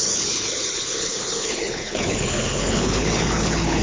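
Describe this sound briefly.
NefAZ 5299-30-51 city bus: a sudden loud hiss of compressed air from its pneumatics.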